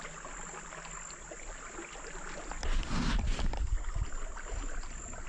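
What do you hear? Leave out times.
Wind rumbling on the microphone outdoors, over a steady high-pitched whine.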